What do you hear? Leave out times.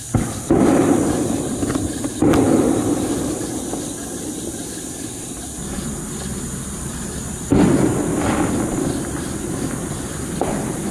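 Distant fireworks going off: about ten sharp bangs at irregular intervals.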